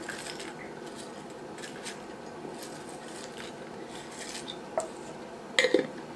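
Dried bell pepper pieces tapping and rattling as they are tipped out of a glass canning jar, with small scattered clicks and sharper glass-and-lid clinks about five and a half seconds in and again near the end.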